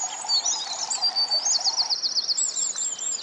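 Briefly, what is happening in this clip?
Songbirds chirping and trilling, with quick runs of high repeated notes and short whistled phrases overlapping throughout.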